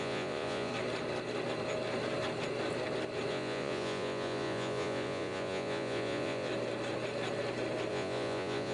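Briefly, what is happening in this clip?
Enco 9x20 benchtop metal lathe running at a steady speed, its motor and gear train giving a steady mechanical hum with several steady tones, while a turning tool cuts a shoulder on small round bar stock.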